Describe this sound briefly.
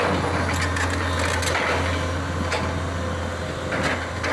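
Crawler excavator's diesel engine running with a steady low drone as it digs and dumps rubble.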